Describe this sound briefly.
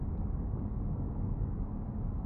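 Steady road noise of a car driving at highway speed, heard from inside the cabin: a continuous low rumble of tyres and engine.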